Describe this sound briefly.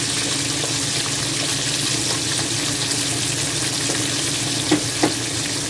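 Pompano frying in a pan of hot oil: a steady sizzle, with a few sharp pops of spattering oil.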